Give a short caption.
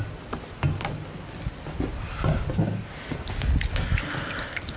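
Hands washing tomatoes and green peppers in a basin of water: irregular splashing and dripping as the vegetables are rubbed, turned and lifted out.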